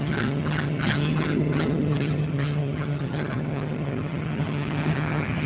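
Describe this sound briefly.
A motor running steadily with a low hum.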